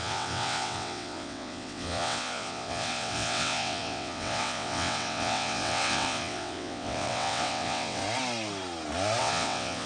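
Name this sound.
chainsaw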